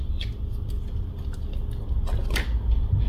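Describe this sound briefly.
Scattered light clicks and taps of a plastic phone back cover and small tools being handled on a work mat.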